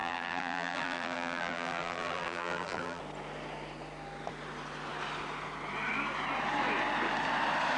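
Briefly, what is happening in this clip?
Racing car engines on a snow circuit, revving hard as cars pass one after another. The engine noise swells and fades several times, its pitch climbing and dropping through the gears.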